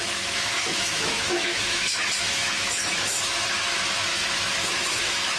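Water spraying at a commercial dishwashing station: a loud, steady hiss that cuts off near the end.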